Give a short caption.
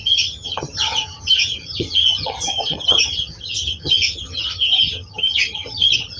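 Many birds chirping rapidly and without pause in a dense, high-pitched chorus.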